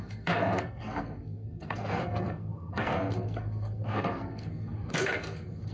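A homemade ice-cream can packed in ice is rolled by hand back and forth across a tiled floor, giving irregular knocks, scrapes and rattles over a steady low hum. The rolling churns the mix as it freezes.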